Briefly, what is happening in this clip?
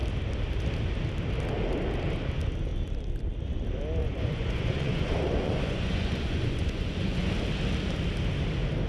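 Airflow buffeting an action camera's microphone in flight under a tandem paraglider: a loud, steady rushing roar.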